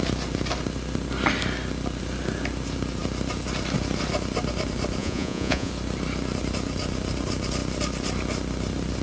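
Guitar pick scraping and rubbing sticky adhesive residue off a bass's gloss-finished body: faint and scratchy, with small ticks and a few sharper clicks, over a steady low hum.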